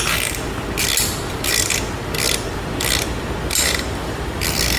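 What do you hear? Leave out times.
Hand ratchet wrench clicking in short, irregular strokes as it is worked back and forth on a bolt at the front of a V8 engine block.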